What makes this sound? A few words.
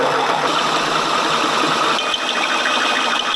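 drill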